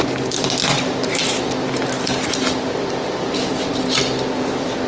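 Skinning knife and hands working the hide off a hanging black bear carcass at the neck: a scatter of small sharp clicks and snips as the hide is cut and pulled, over a faint steady hum. A louder noise cuts off abruptly just as it starts.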